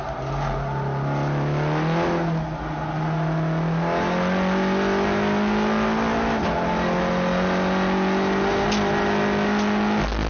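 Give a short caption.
Volkswagen Golf Mk7 GTI race car's turbocharged 2.0-litre four-cylinder at full throttle, heard from inside the cabin.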